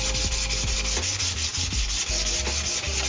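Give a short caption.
Strip of 400-grit sandpaper pulled quickly back and forth around an Osage orange hammer handle held in a vise, shoe-shine style.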